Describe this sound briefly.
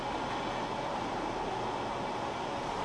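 Steady machinery hiss and hum of a dairy milking parlor, unbroken and even.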